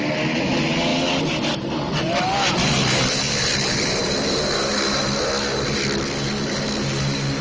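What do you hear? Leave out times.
Several small racing engines running hard together on a dirt flat-track oval, their notes rising and falling as they race through a turn.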